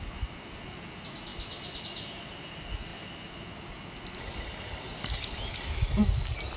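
Small forest birds singing: a short rapid trill about a second in, then scattered high chirps in the second half, with low rumbling underneath.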